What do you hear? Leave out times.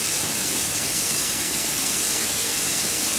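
Breaded pike pieces frying in hot oil in a frying pan, a steady, even sizzle.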